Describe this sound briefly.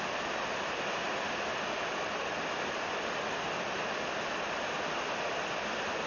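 Heavy rain pouring down steadily, a dense, even hiss with no let-up and no thunder.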